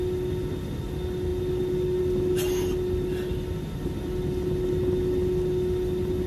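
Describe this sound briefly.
Cabin noise of a jet airliner moving along the ground.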